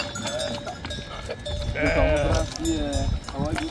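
A mixed flock of sheep and goats bleating while crowding close, with one loud wavering bleat about one and a half seconds in and a few short clicks in between.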